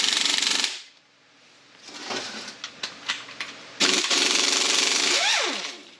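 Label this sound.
impact wrench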